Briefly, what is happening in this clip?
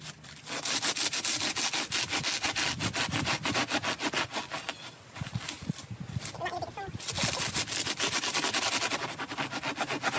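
Hand-held garden saw cutting through the dry, fibrous old shields at the back of a large elkhorn fern.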